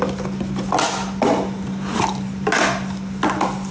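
Small cardboard gift boxes being opened by gloved hands: lids lifted off and boxes set down on a countertop, giving about five sharp taps and knocks with light rustling between them.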